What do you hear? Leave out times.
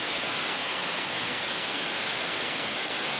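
Steady loud hiss of wind through the woods.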